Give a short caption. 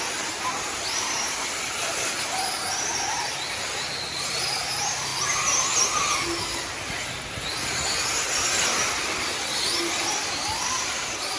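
Several 1/8-scale electric RC truggies racing together, their brushless motors whining up and down in pitch as they speed up and slow down, over a steady wash of noise.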